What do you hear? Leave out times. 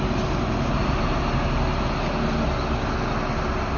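Large diesel coach engine running steadily at low revs as the bus moves off slowly.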